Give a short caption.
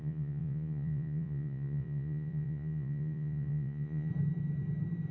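Cabin noise of a turboprop airliner on descent for landing: a steady, loud, low propeller drone.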